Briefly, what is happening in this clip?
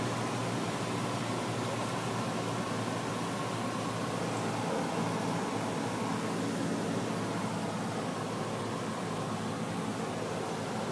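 Light propeller aircraft's engine and airflow droning steadily inside the cabin on the approach to landing.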